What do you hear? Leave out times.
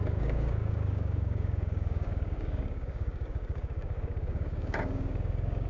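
A small vehicle engine running under way along a dirt road.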